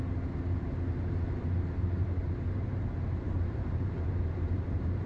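Steady road and tyre noise heard inside a car cabin at expressway speed: a constant low rumble with no breaks.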